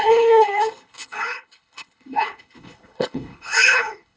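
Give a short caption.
Infant babbling.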